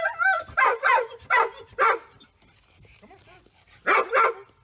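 Golden retriever giving short, high barks and yips: a wavering whine at the start, four quick barks in the first two seconds, then two more about four seconds in.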